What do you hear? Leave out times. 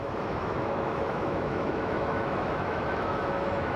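Boeing 747-400 jet engines running as the airliner taxis.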